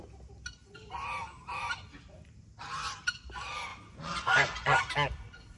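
Domestic geese honking: a few spaced honks, then a quicker run of louder honks about four seconds in.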